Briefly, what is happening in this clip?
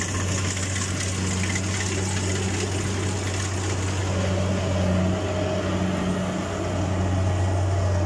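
Rice combine harvester running as it reaps, its engine giving a low, steady drone.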